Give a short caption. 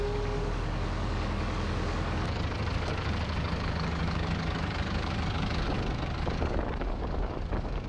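Tractor diesel engine running steadily while the three-point hitch's hydraulic lift cylinder cycles a heavy shredder.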